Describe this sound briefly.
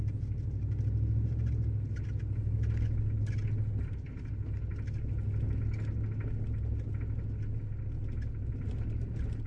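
First-generation Dodge Ram D150 pickup's 360 V8 running steadily, a deep engine rumble.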